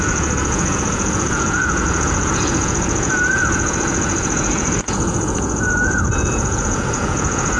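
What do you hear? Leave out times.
A cuckoo chirping over and over.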